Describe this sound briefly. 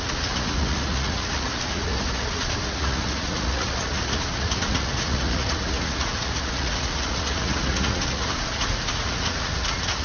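Steady rain during a thunderstorm.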